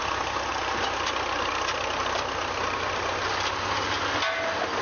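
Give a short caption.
Vintage Priestman Tiger cable excavator working: its engine runs steadily while the cable-worked bucket digs, with occasional short knocks over the engine.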